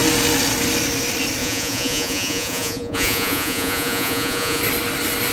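Angle grinder with a flap disc grinding a steel plate held in a bench vise: a steady abrasive hiss over the motor's whine, with a brief break a little under three seconds in.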